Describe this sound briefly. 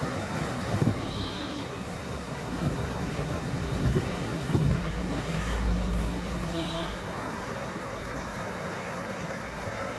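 Steady rush of river water pouring over a weir, with wind on the microphone.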